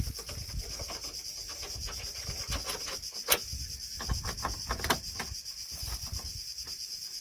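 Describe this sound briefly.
A screwdriver working the screws and clips of a car's plastic front-panel cover, making scattered clicks, taps and scrapes of tool on plastic.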